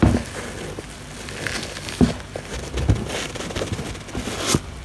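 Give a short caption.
Handling noise from a sneaker being turned over in the hands: rustling and scuffing as fingers pull at the laces and fold back the tongue and collar.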